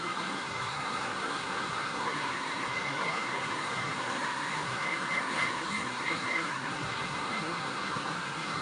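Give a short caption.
Crane truck's diesel engine running steadily to drive the loader crane's hydraulics.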